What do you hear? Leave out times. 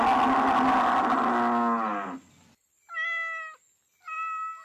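A run of separate animal calls.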